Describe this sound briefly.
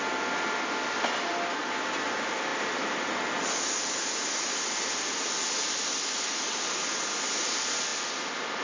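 Closed-die forging press running with a steady mechanical din and faint whine.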